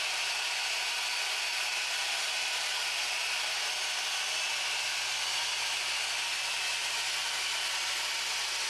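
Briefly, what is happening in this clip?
Machine polisher running steadily as it polishes car window glass: a continuous whirring hiss with a faint high whine.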